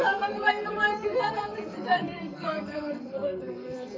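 Several women praying aloud at the same time, their voices overlapping in one continuous stream of speech.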